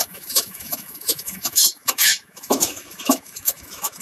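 HighTex ASM911 pattern sewing machine stitching through strap webbing, heard as a run of quiet, short clicks from the needle strokes, roughly two to three a second and unevenly spaced, with a few louder clicks about two seconds in.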